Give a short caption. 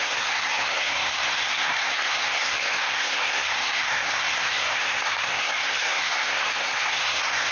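Small waterfall cascading over stepped rock ledges: a steady, even rush and splash of falling water.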